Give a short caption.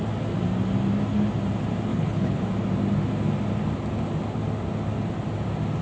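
Desktop PC running during boot, its fans and power supply giving a steady low hum over an even background of noise.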